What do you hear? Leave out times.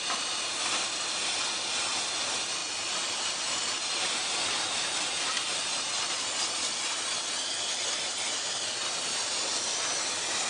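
Steady hissing noise, like a spray or rushing air, in several stretches cut together.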